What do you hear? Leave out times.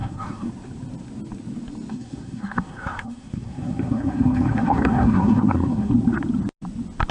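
A scuba diver's exhaled bubbles rumbling and gurgling out of the regulator, heard underwater.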